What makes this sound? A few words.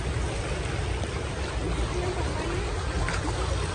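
water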